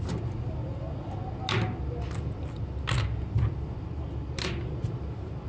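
Hard plastic controller shell pieces and a rod being picked up and set down on a cutting mat: a handful of short clacks and knocks, the loudest about one and a half seconds in.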